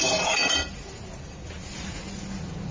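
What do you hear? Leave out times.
Bench drill press bit cutting through a hollow square metal tube.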